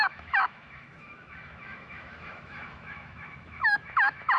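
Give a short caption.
Hen turkey yelps from a hunter's turkey call, loud and close.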